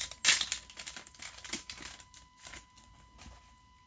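Rustling and crinkling of a foil trading-card booster pack and the cards inside being handled, loudest in a burst about half a second in and dying away after about three seconds.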